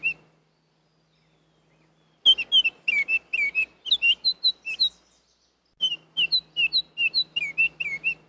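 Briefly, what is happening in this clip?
A songbird singing in bursts of quick, high chirps.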